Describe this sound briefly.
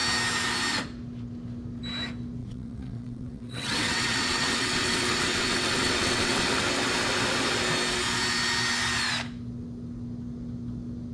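Power drill running at steady speed in several bursts.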